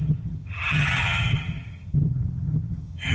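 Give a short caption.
A person breathing heavily.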